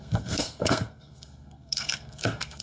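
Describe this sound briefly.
Cooked blue crab shell being cracked and picked apart: a string of sharp cracks and crunches.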